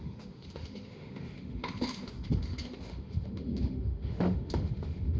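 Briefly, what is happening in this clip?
A German Shepherd noses about for food among its treat toys and the patio furniture, giving scattered sharp clicks and knocks.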